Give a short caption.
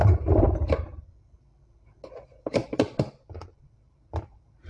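Clinks, taps and knocks as a tall glass tumbler and its lid are handled on a countertop.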